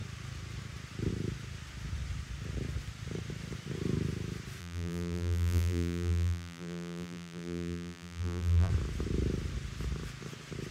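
Domestic cat purring, a faint low rumble that swells and eases in a steady rhythm with each breath, as it is contentedly scratched under the chin and cheeks.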